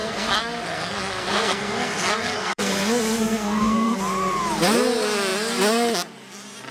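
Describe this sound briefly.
Mini motocross bikes racing.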